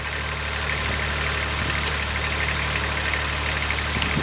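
Engine idling steadily: a low, even running note that holds without revving.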